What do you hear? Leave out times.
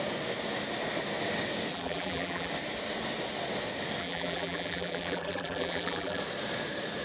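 Model jet turbine running on a test stand with a steady high whine.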